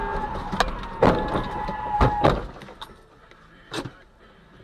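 A car horn held steady for about two and a half seconds, with several sharp knocks over it, loudest around one and two seconds in. After about three seconds only a single knock breaks a much quieter background.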